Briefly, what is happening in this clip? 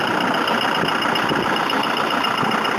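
Land Rover Defender running at low speed while pushing snow with a front-mounted steel snowplough: a steady, noisy mix of engine and plough on snow.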